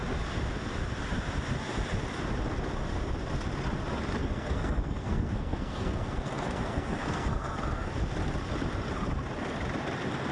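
A wooden roller coaster train running through its circuit at speed. Heavy wind rushes over the rider-worn microphone, and the train keeps up a steady rumbling clatter.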